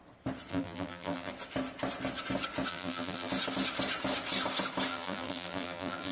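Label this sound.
hacksaw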